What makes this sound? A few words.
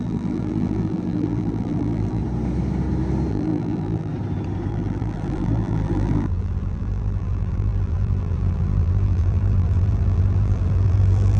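truck engine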